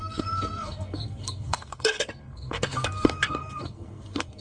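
Slate pencil pieces coated in slate-powder paste being bitten and chewed, a run of sharp crunches. Twice a high, thin held tone sounds over them for under a second.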